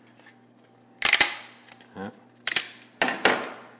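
A stack of 3D-printed PLA face-shield headbands cracking and snapping as one band is pried off the one beneath it by hand: about five sharp cracks in three quick groups, the thin layers that join the stacked prints breaking free.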